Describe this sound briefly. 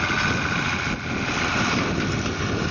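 Case 2090 tractor's 8.3-litre six-cylinder diesel engine running steadily under load while pulling a harrow across the field.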